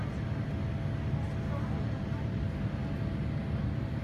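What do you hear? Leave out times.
Steady cabin noise inside a Boeing 787-8 climbing after takeoff.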